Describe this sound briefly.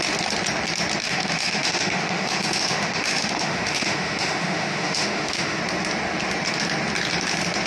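Plastic candy wrappers crinkling as hands pick up, hold and set down the packets: irregular clusters of short crackles and clicks over a steady background hiss.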